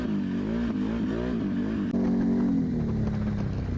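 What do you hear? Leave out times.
ATV engine revving.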